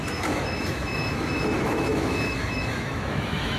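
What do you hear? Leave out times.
Automated warehouse robot handling a plastic parts tote at a roller conveyor.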